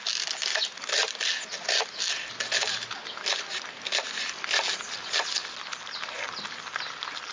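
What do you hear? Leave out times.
Knife chopping an onion on a wooden cutting board: a long run of crisp, irregular cuts, each ending in a tap on the board.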